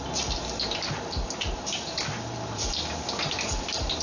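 Egg-and-starch-coated chicken thigh pieces deep-frying in hot oil in a wok: a steady bubbling sizzle with many scattered pops and crackles.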